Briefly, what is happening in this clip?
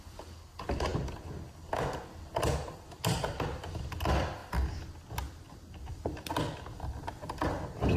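Irregular clicks and knocks of a screwdriver working a stubborn screw in the plastic fan shroud of a cordless leaf blower.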